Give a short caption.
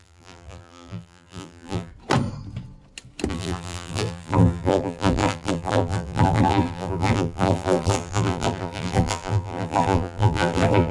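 Plastic sump of an Ideal Logic combi boiler being prised and rocked off its clips with flathead screwdrivers: irregular clicks, knocks and scraping of plastic and metal tools as its seal is broken and the back clips give.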